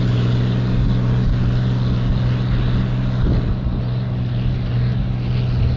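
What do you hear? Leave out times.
Tractor engine pulling a fertilizer spreader, running at a steady pitch and fading as it drives away across the field.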